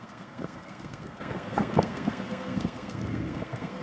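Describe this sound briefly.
Wind buffeting the microphone outdoors.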